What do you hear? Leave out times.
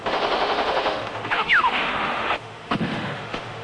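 Gunfire on a field firing exercise.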